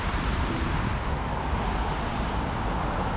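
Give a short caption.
Street traffic on wet pavement.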